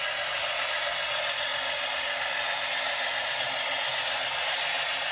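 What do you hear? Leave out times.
HO scale model trains running on layout track.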